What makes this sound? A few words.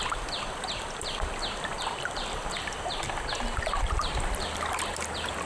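stream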